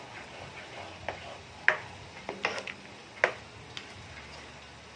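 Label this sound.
spatula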